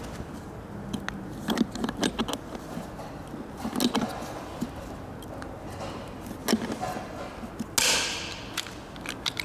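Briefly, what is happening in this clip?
Hand pop-rivet gun setting rivets into a plastic airbox: a string of sharp snaps as the rivet stems break.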